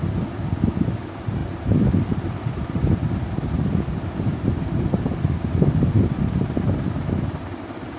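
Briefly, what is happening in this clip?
Continuous low rumbling noise with an uneven, gusty flutter, like moving air buffeting the microphone.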